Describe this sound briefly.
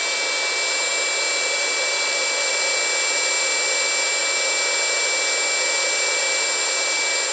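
Steady high electrical whine over a hiss from a powered-up 3D printer standing idle.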